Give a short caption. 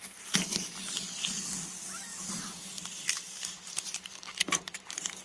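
Painter's masking tape being peeled off a freshly painted riveted aluminium boat hull.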